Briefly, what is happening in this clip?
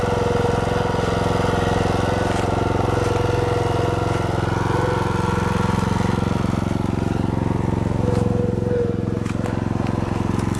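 Walk-behind tractor engine running steadily while hauling a power barrow loaded with firewood.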